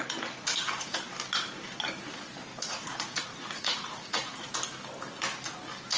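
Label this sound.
spoon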